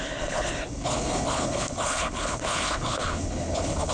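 Foam-tipped mini detail ink blending tool rubbing Distress Ink onto colouring-book paper: a soft, scratchy scrubbing, with a couple of faint clicks as it is dabbed.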